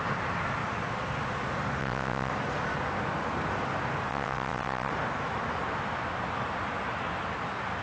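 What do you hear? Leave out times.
Steady outdoor background noise.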